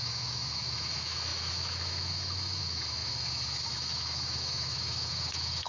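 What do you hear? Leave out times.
Steady high-pitched chorus of crickets and other insects over the low trickle of a small creek.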